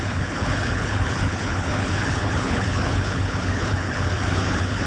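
Steady low drone of a boat's engine under way, with an even rushing noise of wind and water over it.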